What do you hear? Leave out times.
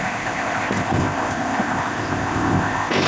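A motor running steadily with an even low hum.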